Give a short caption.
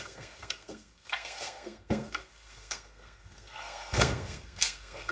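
Clicks, clunks and scraping of a Holzprofi SRO305 radial miter saw being handled by hand, its head and locking parts moved and set.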